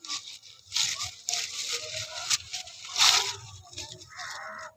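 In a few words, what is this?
leaves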